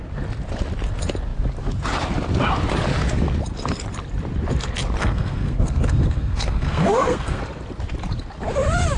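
Wind buffeting the microphone and sea water around a fishing kayak, with the rustle, clicks and knocks of a fish bag being handled. A person's voice is heard briefly twice near the end.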